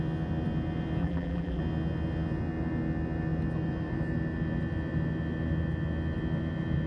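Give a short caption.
Airbus A320-200 cabin noise during the night climb-out: the jet engines and airflow make a steady drone with a constant low hum and a high whine.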